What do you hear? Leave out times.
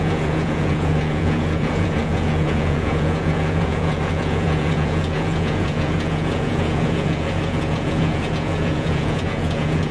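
Tractor-driven groundnut shelling machine (decorticator) at work: the tractor engine and the shelling drum run together as one loud, steady mechanical drone with a dense noisy clatter over it. It holds unchanged throughout.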